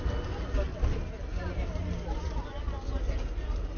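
Cabin noise of a moving 1982 Volvo B10R-55 city bus: a steady low rumble from its rear-mounted diesel engine and the road, with passengers talking over it.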